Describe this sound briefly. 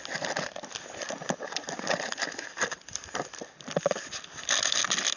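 Horse eating dry maize kernels from a plastic bowl: continuous crunching and crackling of the grain as it chews.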